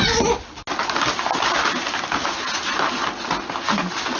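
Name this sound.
goat kid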